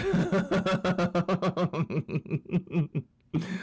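A woman laughing: a long run of quick, pulsing laughs, about seven a second, that dies away about three seconds in, followed by a short pause and a breath.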